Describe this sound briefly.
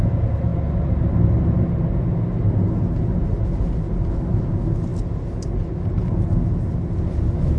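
Maruti Suzuki Baleno driving on the road, heard from inside the cabin: a steady engine and tyre rumble.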